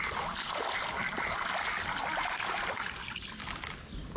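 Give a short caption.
Water splashing and sloshing at the surface as a small hooked fish is fought and swung from the creek.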